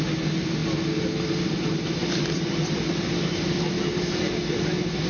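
Cabin noise inside a Boeing 777-200 airliner: its jet engines running at low power with a steady low drone and a few held tones, over an even rush of air, while the aircraft taxis.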